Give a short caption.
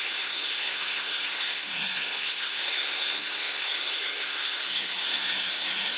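Battery-powered automatic can opener running around a can: a steady motor whir with a few sharp clicks.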